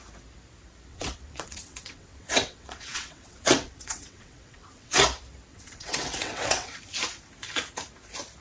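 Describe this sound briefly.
Slime being squeezed and stretched by hand, giving quiet, irregular sticky clicks and pops.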